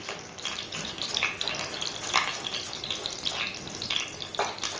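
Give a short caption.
Kitchen knife chopping spring onions on a wooden cutting board: irregular sharp taps.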